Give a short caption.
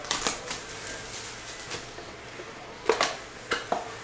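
A cardboard trading-card box and its wrapping being handled and opened by hand: scattered taps, clicks and rustles.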